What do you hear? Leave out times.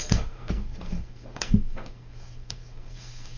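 Trading cards being handled by hand, slid and flipped one behind another, giving soft irregular clicks and rustles. A faint steady low hum runs underneath.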